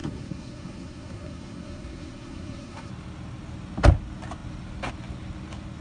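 Car engine idling steadily, with a car door shutting in one loud thump about three and a half seconds in.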